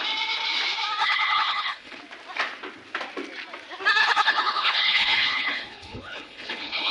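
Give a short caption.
Young goat bucks bleating: about four long, wavering bleats.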